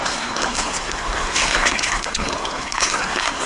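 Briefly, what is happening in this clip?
Shallow creek water flowing steadily, with scattered small clicks and rustles as a magnet-fishing rope is hauled in through wet grass and leaves.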